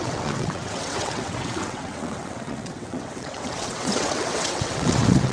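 Wind buffeting the microphone over the wash of small sea waves on the shore. The wind rumble grows much louder about four and a half seconds in.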